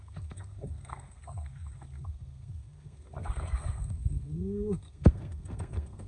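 Hands sloshing and squelching through shallow muddy water and wet mud, with small splashes and clicks. A short pitched sound rises then falls just before four and a half seconds in, and a single sharp knock follows.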